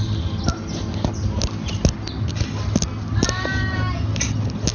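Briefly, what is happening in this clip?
Outdoor ambience with a steady low rumble, faint scattered bird chirps and several sharp clicks.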